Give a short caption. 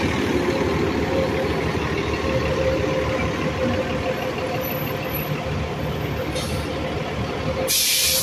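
City bus idling at the curb with a steady engine hum, giving short sharp pneumatic air hisses several times.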